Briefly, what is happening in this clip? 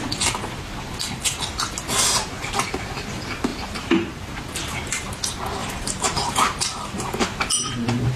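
A person eating: chewing mouthfuls of braised pork ribs and rice, with irregular mouth sounds and short sharp clicks throughout.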